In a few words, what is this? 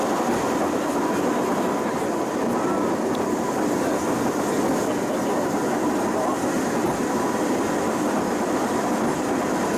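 cogwheel train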